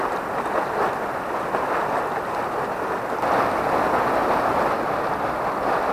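Shallow river running over a stony bed: a steady rushing of water that gets louder about three seconds in.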